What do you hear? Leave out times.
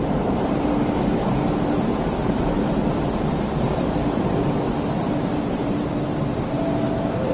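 MTR East Rail Line electric train pulling away from the platform, its running noise a steady rumble with a continuous hum.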